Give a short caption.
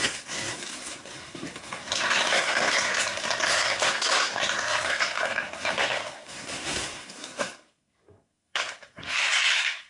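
Dry dog kibble poured from a scoop into a hard plastic slow-feeder bowl, the pieces rattling and clattering against the plastic ridges.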